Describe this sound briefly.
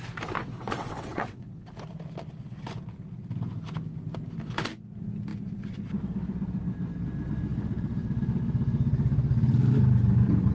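Clicks and rustles of plastic paint tubes and their tray being handled.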